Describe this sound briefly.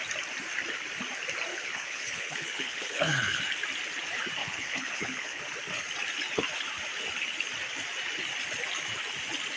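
A stream rushing steadily over rocks, with scattered faint clicks.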